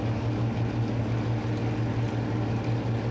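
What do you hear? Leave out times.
A spoon stirring macaroni and cheese in a saucepan.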